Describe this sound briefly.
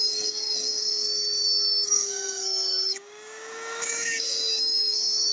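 Dremel rotary tool drilling with a 3 mm bit into the threaded steel stub of a wiper pivot mount: a steady high motor whine with a gritty cutting screech on top.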